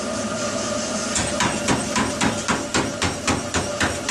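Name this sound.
footsteps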